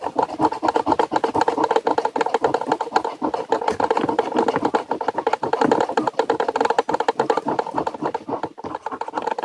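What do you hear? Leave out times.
Scratching the coating off a scratch-off lottery ticket: rapid scraping strokes in two long spells with a short pause between.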